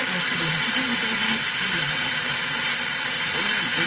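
Pioneer car stereo on FM 89.5 picking up a distant Algerian station through sporadic E. A faint Arabic news voice runs under heavy, steady static hiss, the sign of a weak long-distance FM signal.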